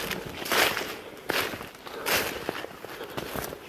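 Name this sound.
footsteps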